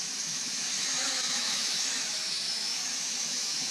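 Small Asbww GPS quadcopter drone in flight in its fastest mode, its propellers giving a steady high whirring hiss that swells slightly about one and a half seconds in.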